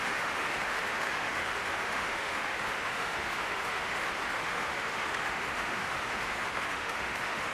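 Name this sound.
audience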